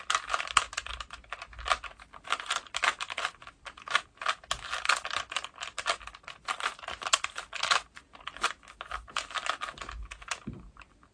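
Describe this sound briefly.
Rubik's cube being solved by hand: a fast, continuous clatter of plastic layers clicking as they are twisted.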